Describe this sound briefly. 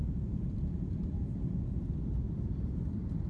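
Cabin noise of an Airbus A330-200 on final approach, heard from a window seat over the wing: a steady low rumble of engines and airflow.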